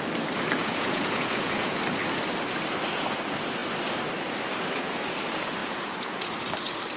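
Hot cooking oil in an aluminium pan sizzling steadily as green leaves are dropped in, with scattered crackles that come more often near the end. Surf washes behind it.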